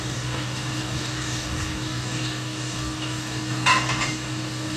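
Steady kitchen hum and hiss, with one sharp clink of kitchenware about four seconds in.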